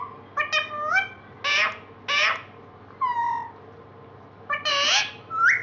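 Indian ringneck parakeet chattering at its reflection in a mirror: a run of short, high calls that slide in pitch, a pause of about a second, then a louder cluster of squawks near the end.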